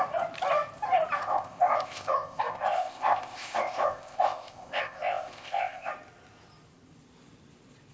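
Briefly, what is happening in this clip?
A pack of beagles baying in chorus while running a rabbit, several hounds overlapping in quick, pitched bawls.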